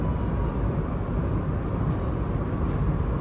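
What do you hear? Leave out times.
Steady low rumbling background noise with a light hiss and no distinct events.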